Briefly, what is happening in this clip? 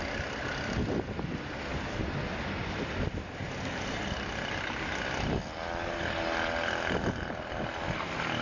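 Steady wind noise buffeting the microphone.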